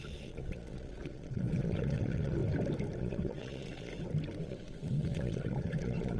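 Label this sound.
scuba bubbles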